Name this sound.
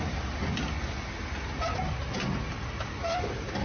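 throttle pedal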